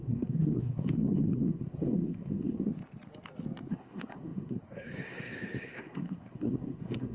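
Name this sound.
horse hooves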